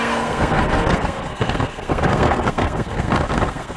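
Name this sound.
car engine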